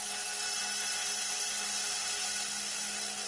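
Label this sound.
drone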